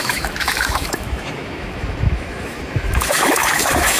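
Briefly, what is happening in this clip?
Hooked rainbow trout thrashing at the surface of a shallow stream as it is played in to the landing net, over a low rush of moving water.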